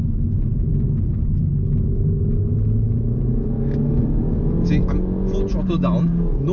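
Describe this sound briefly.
Renault Mégane RS 280's turbocharged 1.8-litre four-cylinder engine, heard from inside the cabin over road rumble.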